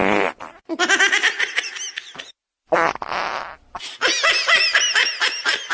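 Two short, buzzy fart noises about three seconds apart, each followed by a run of high-pitched giggling laughter.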